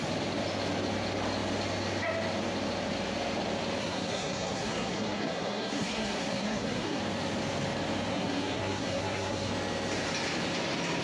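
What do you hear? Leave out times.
Refrigerated compressed-air dryer running: steady machine noise from its refrigeration unit and condenser fan.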